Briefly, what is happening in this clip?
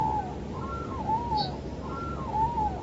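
Geese honking.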